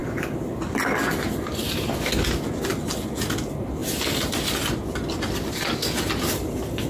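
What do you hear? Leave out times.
A folded paper strip being unfolded by hand: faint rustling and crinkling of paper, with a few sharper crackles scattered through.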